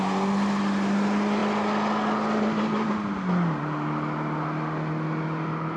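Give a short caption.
A Peugeot hatchback rally car's engine held at high revs.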